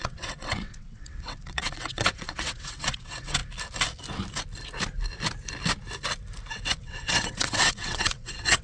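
Soft old mortar being scraped and raked out of a concrete-block joint by hand, a quick, irregular run of gritty scraping strokes. The mortar is so soft that it crumbles like sand, which the worker puts down to the cement having leached out of the mix.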